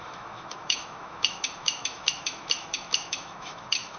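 Toyota automatic transmission solenoid valve clicking as its leads are touched on and off a car battery: one click about a second in, then a quick run of about ten clicks at roughly five a second, and one more near the end. The clicking is the sign that the solenoid works.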